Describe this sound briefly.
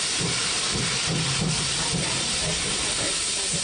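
Class 52 steam locomotive starting a train.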